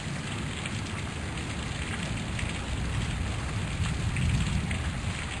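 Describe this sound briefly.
Heavy rain falling steadily in a thunderstorm.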